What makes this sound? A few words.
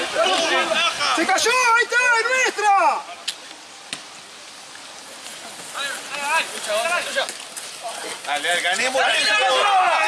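shouting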